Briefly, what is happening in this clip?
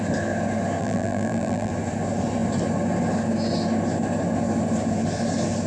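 Cabin noise of an EN81 electric multiple unit under way: a steady rumble of wheels on rail and running gear, with a low steady hum.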